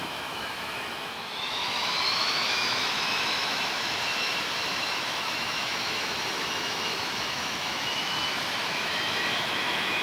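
Boeing 737-200's Pratt & Whitney JT8D turbofans whining on the runway. About one and a half seconds in they spool up, the whine rising in pitch and getting louder, then holding steady at higher thrust as the jet readies to depart. A few short knocks come right at the start.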